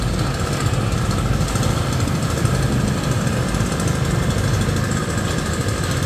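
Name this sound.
vehicle engine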